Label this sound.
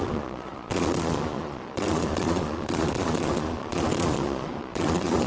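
fireworks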